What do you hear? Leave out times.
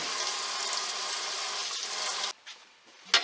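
Kitchen tap water running and splashing in a stainless steel sink while a glass printer bed plate is washed.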